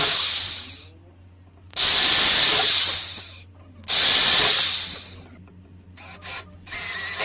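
Cordless drill boring pilot holes through a steel hinge's screw holes into plywood: three runs of about a second and a half each, then a few short bursts of the trigger near the end.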